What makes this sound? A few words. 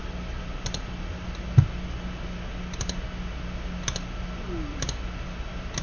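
computer mouse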